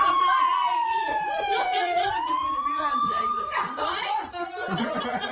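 A siren wailing. Its tone holds high, slides slowly down over about two seconds, sweeps back up and holds again, then stops about four seconds in, with laughter and chatter under it.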